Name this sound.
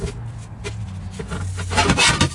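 cloth wiping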